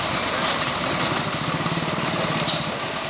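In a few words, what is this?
bus engine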